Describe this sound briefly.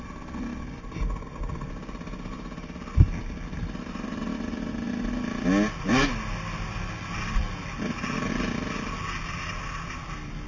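Yamaha YZ125's two-stroke single-cylinder engine revving up and down as the bike is ridden around a dirt motocross track, heard from the rider's helmet.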